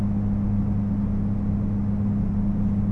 Getty Center Dr, Los Angeles, CA, USA - Ambient
Ambient capture of Getty Parking lot, level 6. HVAC drones and light car noise.
Recorded with DPA 4060 in boundary layer AB configuration into Nagra Seven.